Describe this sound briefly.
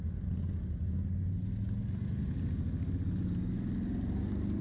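Kawasaki KVF 750 Brute Force ATV's V-twin engine running under way on a muddy trail, its engine speed rising and falling with the throttle.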